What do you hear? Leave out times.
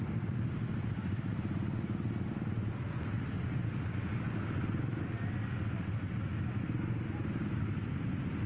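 Steady, low din of many motorcycle engines running together in dense, slow-moving port traffic, with cars among them.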